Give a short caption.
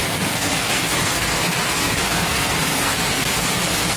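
Heavy rain pouring onto an asphalt car park and parked cars, a dense, steady hiss with no let-up.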